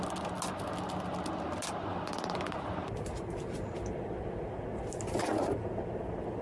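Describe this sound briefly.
Small plastic parts bags crinkling and brass pen-kit tubes clicking as they are handled.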